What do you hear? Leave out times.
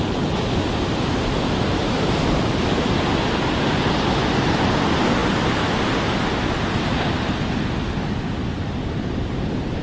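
Heavy ocean surf breaking and washing up a sand beach: a steady rush of waves that swells and eases as the breakers come in.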